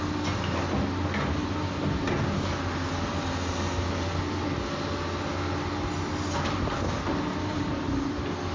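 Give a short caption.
Doosan DX225LCA crawler excavator's diesel engine running steadily under hydraulic load while digging, its pitch shifting slightly as the arm and bucket work. A few sharp knocks break through.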